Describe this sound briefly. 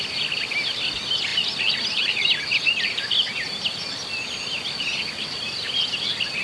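Summer meadow ambience: a steady high insect trill with many small birds chirping over it.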